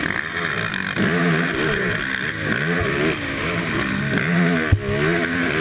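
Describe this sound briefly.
Sport quad (ATV) engine racing on a dirt track, revving up and down as the rider works the throttle through the gears.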